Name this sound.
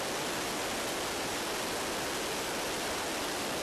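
rocket engine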